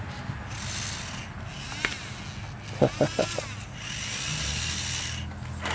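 Small electric gear motors of a homemade RC car's grabber arm and drive whirring in short bursts, with a sharp click and then three quick knocks in between.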